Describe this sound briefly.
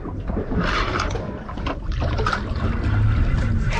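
Water lapping and trickling against the side of a fishing boat over a steady low rumble, with a few light clicks and knocks.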